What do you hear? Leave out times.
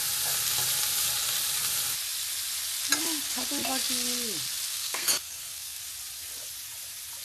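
Thin-sliced beef brisket (chadolbaki) sizzling as it fries in a pan.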